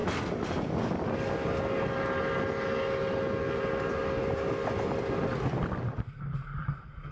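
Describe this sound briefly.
Passenger cars and a caboose of the Pere Marquette 1225 steam excursion train rolling past close by, wheels clacking over the rail joints.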